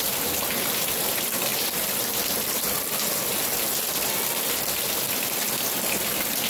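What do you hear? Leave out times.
Heavy rain falling steadily on standing floodwater: a dense, even hiss of countless drop impacts.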